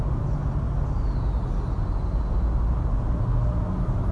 Cra. 8 ## 107 - 41, Bogotá, Colombia - Santa Ana wets
In this audio you will hear many sounds such as the sound of birds, cars passing, a person's footsteps, a dog's footsteps, wind, a person's cleaning dishes in his apartment
Región Andina, Colombia, 23 May 2021, 06:30